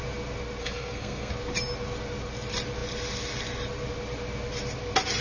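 Kitchen knife cutting perilla leaves on a wooden cutting board: a few faint, light taps and scrapes of the blade. About four and a half seconds in comes a quick cluster of clicks as a plastic container is handled.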